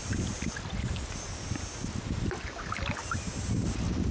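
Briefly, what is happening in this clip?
Kayak paddling: faint, irregular swishes and drips of water as the paddle dips.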